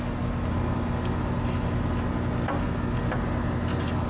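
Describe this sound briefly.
Scattered clicks and metallic clinks of hand tools and stiff 8-gauge stranded wire being worked inside a metal breaker panel.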